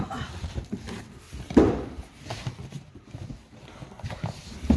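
Cardboard boxes being opened and vinyl records slid out and handled: irregular rustling and knocking of cardboard, with one louder knock about two seconds in.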